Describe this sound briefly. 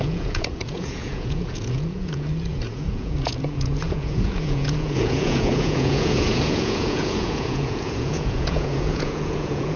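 A boat's engine droning offshore with a wavering, stepping pitch, over surf washing against jetty rocks and wind on the microphone.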